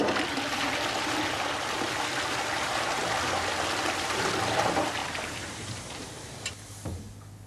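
Toilet being flushed: a click of the push button, then water rushing into the bowl for about five seconds before it tails off. A short knock follows near the end.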